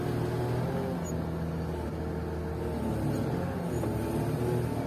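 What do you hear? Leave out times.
Caterpillar 120K motor grader's diesel engine running under hydraulic load while the blade lift controls work to tilt the blade up on its side.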